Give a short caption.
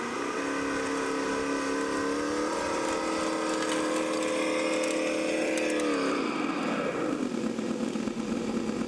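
R/C monster truck's drive motors whining under load as it pulls a weighted sled.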